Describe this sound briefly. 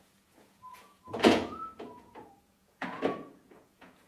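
A person whistling a short tune in several phrases. Two thuds break in.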